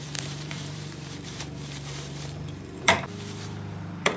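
Plastic bubble wrap rustling as heavy-duty swivel caster wheels are unwrapped and handled, with a few sharp clicks and knocks, the loudest about three seconds in. A steady low hum runs underneath.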